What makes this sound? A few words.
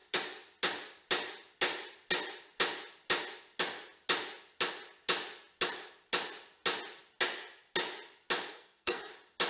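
hammer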